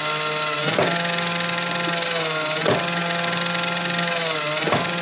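Small electric motor of a battery-powered toy pottery wheel running steadily with clay on it, giving a humming whine whose pitch sags a little under load. A sharp click comes about every two seconds.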